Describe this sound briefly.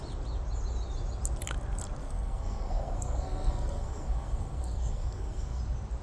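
Small birds chirping here and there, short high calls scattered throughout, over a steady low background noise.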